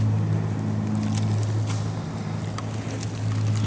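A steady low hum with a few faint ticks over it.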